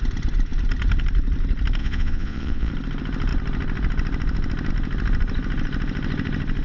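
Two-wheel walking tractor's single-cylinder diesel engine running under load with a fast, steady chugging, hauling a trailer piled with rice sacks; it grows a little louder and higher between about three and a half and six seconds in.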